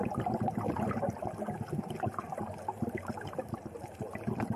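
Muffled underwater crackling and bubbling, as heard through an action camera's waterproof housing while scuba diving. It is louder at first and eases off for a moment near the end.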